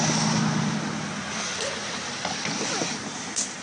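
A low, steady motor-vehicle engine hum that fades out about one and a half seconds in, followed by a few sharp clicks.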